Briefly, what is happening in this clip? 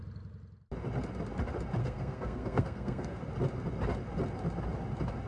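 Rail motorcar (speeder) running along the track: a dense, steady rattle and clatter of its wheels over the rails, full of quick clicks.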